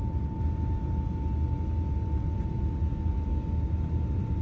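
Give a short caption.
Airliner cabin noise in flight aboard a Boeing 777-200ER: a steady low rumble of airflow and engines, with a constant thin whining tone above it.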